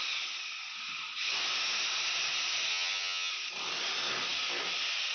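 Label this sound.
drill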